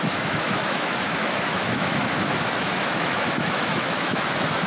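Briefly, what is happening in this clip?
Steady rush of a flooded river's fast brown water breaking over rapids and standing waves.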